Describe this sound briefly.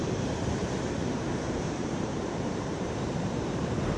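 Rough sea surf breaking and washing over rocks: a continuous rushing noise that swells louder and eases off again as sets of waves come in.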